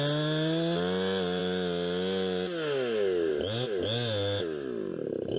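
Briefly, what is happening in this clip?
Ported Farmertec Huztl 372XP-kit two-stroke chainsaw cutting hard seasoned oak on a 20-inch full-compression, hand-filed chain.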